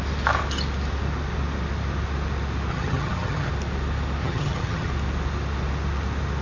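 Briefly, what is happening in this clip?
Steady low hum over a constant hiss, with a few faint light clicks now and then.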